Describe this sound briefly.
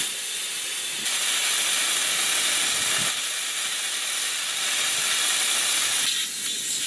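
Air hissing steadily out of or into an F-35A landing-gear tire through its valve stem: a loud, continuous high hiss that dips slightly a couple of times.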